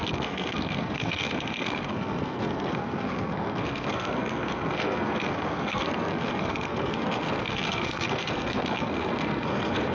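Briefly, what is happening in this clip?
Wind buffeting the microphone over steady tyre rumble from a bicycle riding on a paved trail, with a few sharp knocks.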